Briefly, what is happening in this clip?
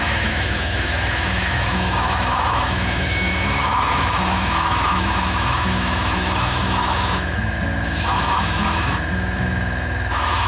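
Airbrush spraying paint, a hiss of air and paint turned on and off at the trigger.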